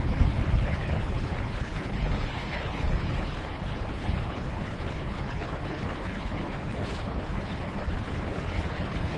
Coenhavenweg, Amsterdam, Nederland - Wasted Sound Bunge
Wasted sounds is a project where I am looking for sounds that won't be heard or that are considered as noise.
Noord-Holland, Nederland, 7 November 2019